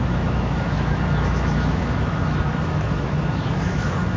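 Steady outdoor background with a low rumble and no work going on. A few faint, short high chirps come about one and a half seconds in.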